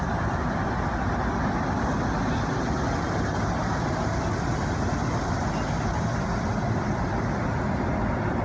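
Steady low rumbling outdoor background noise, even throughout, with no distinct events.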